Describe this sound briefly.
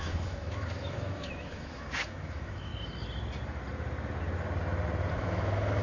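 A small truck approaching along the road.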